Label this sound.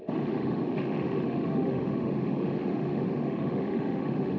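air conditioner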